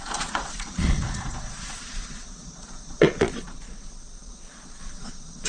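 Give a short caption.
Pots and dishes clinking and knocking as they are handled and washed by hand, with some water.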